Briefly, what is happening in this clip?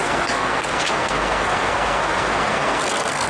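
Steady rushing of a mountain river, with a few faint clicks.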